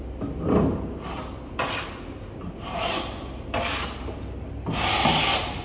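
Steel plastering trowel scraping over plasterboard and wet board-finish plaster in about six separate strokes, as excess plaster is cleaned off the boards beside a freshly filled taper-edge joint.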